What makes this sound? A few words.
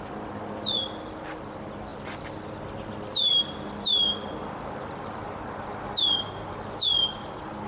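blackbird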